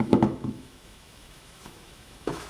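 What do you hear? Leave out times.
Two soft knocks as objects are set down on a table.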